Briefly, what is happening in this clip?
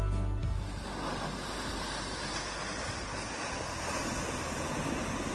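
Ocean surf breaking over and against the low concrete wall of a seaside rock pool, a steady rushing wash of waves.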